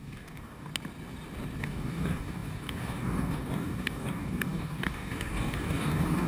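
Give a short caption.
Storm surf breaking against a rock jetty, with wind buffeting the microphone.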